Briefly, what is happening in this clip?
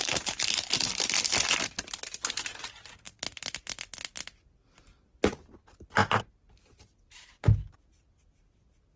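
Plastic wrap crinkling and tearing as it is peeled off a hard plastic mystery-egg capsule, with a few sharp clicks from the plastic shell in between.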